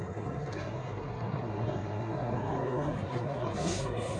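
Steady engine and tyre noise heard from inside the cabin of a moving Toyota Corolla GLi, with a brief hiss about four seconds in.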